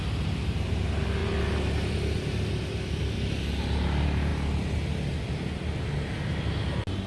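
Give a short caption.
Road traffic: a steady low engine rumble from vehicles on the street.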